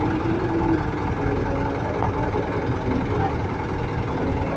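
A truck engine running slowly as the modified truck creeps into position, with a sharp click about two seconds in.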